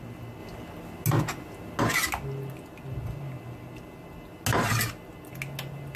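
Metal spoon stirring a thick curry in a stainless steel pan, with a few sharp clinks of spoon on pan, the clearest about a second and a half, one and a half and four and a half seconds in.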